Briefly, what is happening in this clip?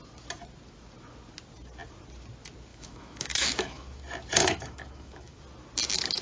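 Nylon zip tie being threaded through its head and cinched around split loom tubing: a few faint handling clicks and rustles.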